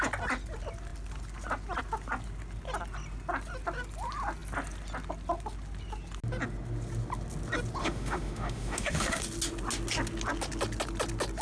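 Chickens clucking as they crowd a hand and peck wheat grains from it, with many short sharp pecking clicks.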